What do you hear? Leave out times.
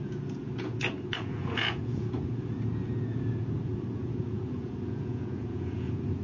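Corded electric hair clipper buzzing steadily while trimming hair around the ear.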